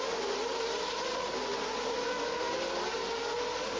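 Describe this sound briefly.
A1GP single-seater race cars' engines revving, several at once, the pitch rising and dropping back again and again as they accelerate and change gear.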